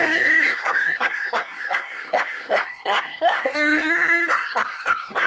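Laughter: a long run of quick, high-pitched laughs, about three a second.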